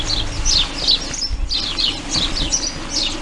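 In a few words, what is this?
bird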